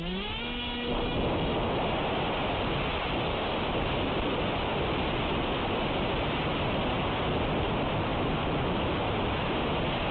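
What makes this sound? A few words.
RC plane motor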